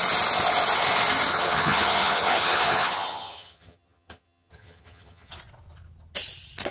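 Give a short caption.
Sheet-metal repair on a truck quarter panel.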